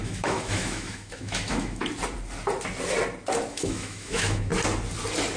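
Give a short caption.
Plasterer's straightedge scraping along wet gypsum plaster on a beam, striking off the excess, with irregular sharp clacks and scrapes of the rule against the plaster and beam edge.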